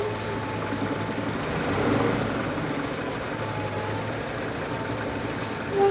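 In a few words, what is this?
bus engine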